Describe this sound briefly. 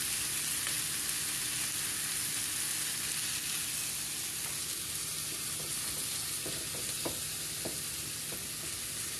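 Steady sizzling of food frying on a gas stovetop: enchilada-marinated chicken legs grilling on a grill pan and beans frying in a skillet.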